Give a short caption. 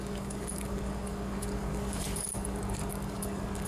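A dog's collar tags clinking and jingling lightly as it moves about, a few small clinks spread through.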